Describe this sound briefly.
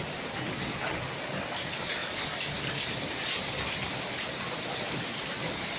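Hailstones falling in a steady shower: a dense patter of small ticks over a hiss.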